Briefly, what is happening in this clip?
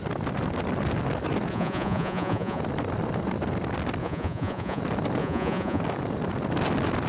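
Motorcycle engine running steadily while riding at road speed, mixed with wind rushing over the microphone.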